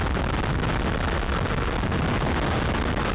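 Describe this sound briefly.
Very loud, steady wind buffeting on a small keychain camera's microphone on a Honda CBR1000RR at speed. The bike's inline-four engine note sits faintly underneath, drifting slightly in pitch.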